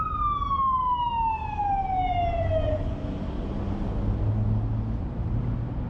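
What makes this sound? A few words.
siren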